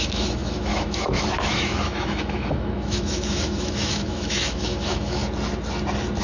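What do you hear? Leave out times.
A chef's knife sawing back and forth through a raw pork loin on a wooden cutting board, slicing thin cutlets. The blade rubs through the meat and catches on the board in a string of short, uneven strokes.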